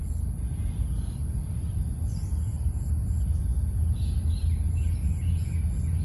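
Outdoor ambience: a steady high-pitched insect drone over a low rumble, with a bird giving a series of short falling chirps from about three and a half seconds in.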